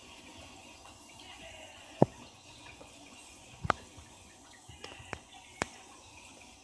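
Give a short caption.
Steady trickle of aquarium water.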